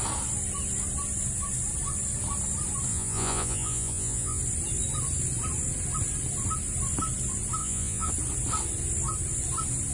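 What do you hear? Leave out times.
Open-air field ambience: a steady high insect drone.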